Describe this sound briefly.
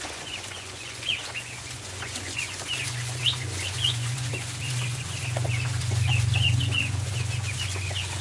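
A crowd of ducklings peeping continuously, many short high peeps overlapping, with a few light taps.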